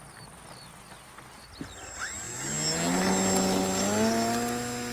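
Electric RC model plane's brushless outrunner motor and propeller spooling up about two seconds in, rising in pitch and then holding a steady drone with a high whine as the plane starts its takeoff roll. A few short bird chirps come before it.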